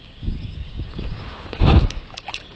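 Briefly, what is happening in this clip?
A spinning rod being cast.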